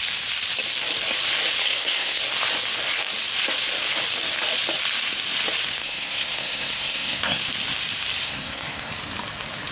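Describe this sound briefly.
Hot oil sizzling in a kadai as food fries, with scattered clicks and scrapes of a spatula stirring.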